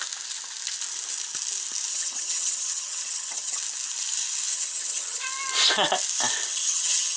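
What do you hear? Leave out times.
Floured pink salmon pieces sizzling in a frying pan, with light taps of chopsticks against the pan and fish.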